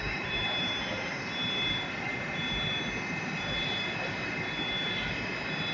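Moscow Metro 81-765 "Moskva" train standing at the platform with its doors open: its on-board equipment gives a steady high whine, and a short high beep repeats about once a second.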